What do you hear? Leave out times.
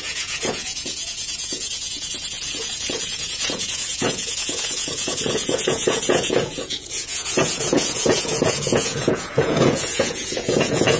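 150-grit sandpaper rubbed by hand in quick back-and-forth strokes over the metal heating plate of a tyre-puncture vulcanizing machine, scouring off stuck-on tube rubber and grime.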